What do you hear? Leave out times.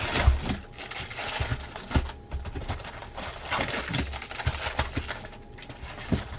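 Cardboard trading-card box being opened and handled by hand: the flaps rustling and scraping irregularly, with scattered light knocks.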